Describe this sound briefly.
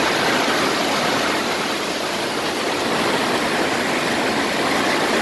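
Torrential thunderstorm rain pouring down, a dense, steady hiss that swells and eases gently.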